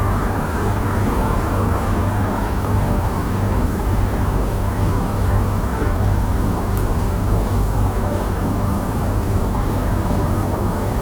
Soundscapes > Urban
Late night ambience in Parkheid, Glasgow.